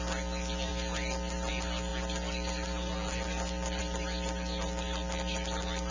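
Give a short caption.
Steady electrical mains hum with a hiss over it, unchanging in pitch and level.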